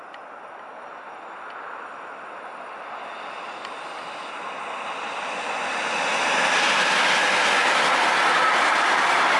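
Electric-hauled freight train with two locomotives and wagons carrying lorry semi-trailers, approaching and then passing close by. Its rolling noise swells from faint to loud by about six and a half seconds in, then stays loud as the wagons go past.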